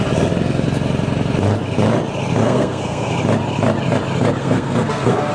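Scania V8 diesel truck engine running through its loud side-exit exhaust, the level rising and falling.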